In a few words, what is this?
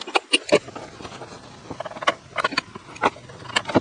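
tools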